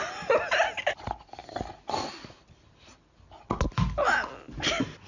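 A dog making short vocal sounds that rise and fall in pitch, in two spells: one at the start and another about four seconds in, with a sharp knock just before the second.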